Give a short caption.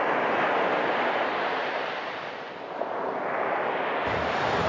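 Sea surf washing in and drawing back in slow swells.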